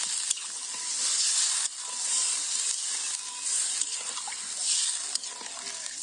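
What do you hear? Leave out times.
Cauliflower and potatoes sizzling in hot oil in an aluminium kadai, stirred with a metal spatula that scrapes against the pan.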